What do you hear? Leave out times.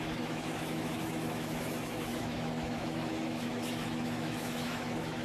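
Large drum-type shop fans running steadily, a constant hum with a few steady low tones under a broad airy hiss.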